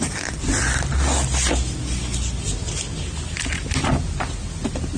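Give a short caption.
Plastic sheet-protector pages of a binder turned by hand: a sharp plastic crinkle or slap with each flip, about six in all, with faint rustling between.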